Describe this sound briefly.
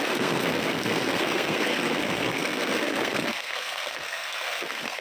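Heavy rain pouring steadily, its tone changing abruptly several times.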